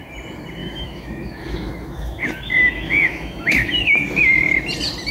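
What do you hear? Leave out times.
Several songbirds singing at once, a steady run of overlapping chirps and warbling phrases.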